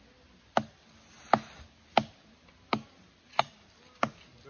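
A blade chopping into a wooden log: seven sharp strikes, evenly paced about two-thirds of a second apart.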